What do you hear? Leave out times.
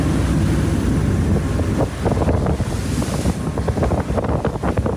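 Sailing catamaran under way at sea: wind buffeting the microphone over the rush of the bow wave and wake along the hull, with a steady low hum underneath.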